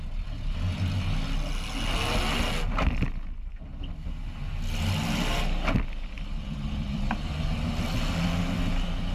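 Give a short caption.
A demolition derby car's engine is heard from inside its stripped cabin, revving up and down repeatedly as it drives.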